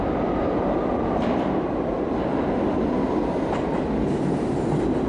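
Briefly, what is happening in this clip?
R62A subway train pulling into an underground station: a loud, steady rumble of steel wheels on the rails, with scattered clicks.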